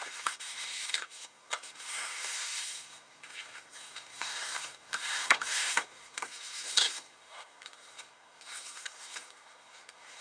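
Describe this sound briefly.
Large sheets of paper being folded by hand: swishing and rustling as a sheet is lifted and laid over, and palms rubbing along the fold to crease it, in bouts separated by short pauses.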